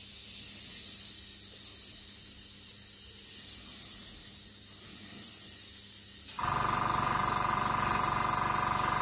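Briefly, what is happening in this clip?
Fine Art FA-180X airbrush with a 0.3 mm nozzle spraying acrylic paint thinned 1:1 at about 1 bar: a steady high hiss of air and paint.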